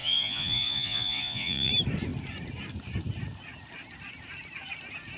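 A large flock of young ducks calling in a constant chatter of many overlapping quacks. A single steady, high-pitched tone sounds over them for under two seconds near the start.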